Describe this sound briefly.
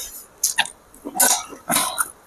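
A person eating egg masala curry and rice close to the microphone: chewing with a run of short, irregular mouth smacks.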